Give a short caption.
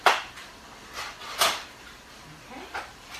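Small cardboard CPU box and its plastic clamshell tray being handled and opened.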